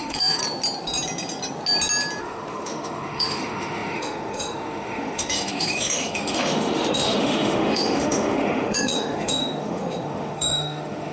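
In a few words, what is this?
glass prisms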